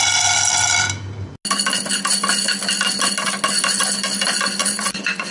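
Dried chickpeas poured from a steel measuring cup into a non-stick pan, a dense rattle lasting about a second and a half. After a sudden break, a spatula stirs them around the pan in a run of quick clicks and rattles over a low steady hum.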